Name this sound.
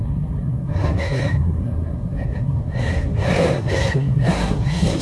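breathing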